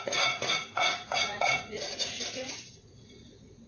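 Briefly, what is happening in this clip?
A spatula scraping and knocking against the inside of an aluminium pot in quick repeated strokes, scraping out the last of the cooked chicken.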